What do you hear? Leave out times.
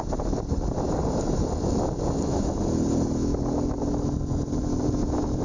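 Motorcycle riding at highway speed: steady wind rushing over the microphone with the engine droning underneath at a steady cruise.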